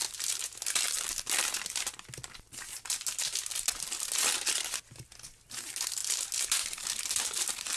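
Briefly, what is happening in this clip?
Gloved hands handling trading cards in plastic sleeves and wrappers during a card break.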